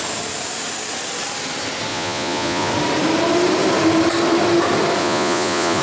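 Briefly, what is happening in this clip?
Hanshin 5001-series 'Jet Car' electric train pulling away and accelerating hard, its motor whine climbing steadily in pitch as it runs past.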